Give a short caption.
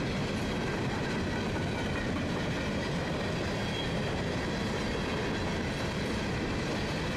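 Empty CSX coal hopper cars rolling past at speed: steel wheels clattering over the rail joints and the empty cars rattling, as one steady, loud din.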